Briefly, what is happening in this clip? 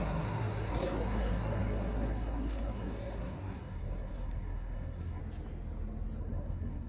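Hand-eating from metal plates: fingers mixing rice and curry.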